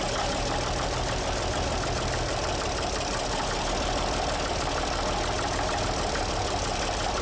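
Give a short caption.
Case 401 six-cylinder diesel tractor engine running steadily just after firing up on a cold start, following grid-heater preheating.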